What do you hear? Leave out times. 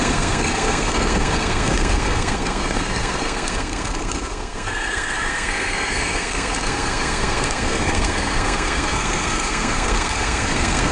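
Onboard sound of a Traxxas X-Maxx RC monster truck driving: the whine of its electric motor and drivetrain over the rumble and rattle of the chassis on rough ground.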